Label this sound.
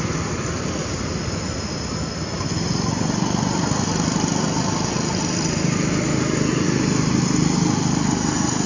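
background noise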